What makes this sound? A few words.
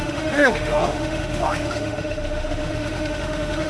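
outboard motor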